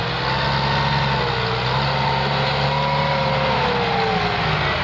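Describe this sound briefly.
Diesel engines of Kubota farm tractors running under load in deep mud, the engine note rising and falling.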